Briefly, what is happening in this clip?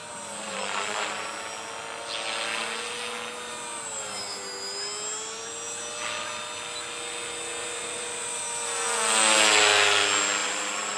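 Align T-Rex 450 Sport electric RC helicopter in flight: a steady rotor buzz with a high motor whine, its pitch wavering as it manoeuvres.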